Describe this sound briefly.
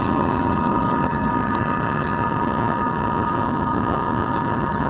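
Jet airliner cabin noise during the climb after takeoff: the steady drone of the engines and rushing air, with a steady high whine running through it.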